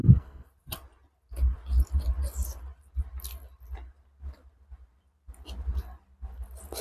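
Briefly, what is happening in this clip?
Close-miked ASMR eating sounds of chicken curry and rice eaten by hand.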